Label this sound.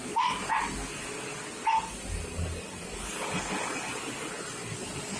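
dog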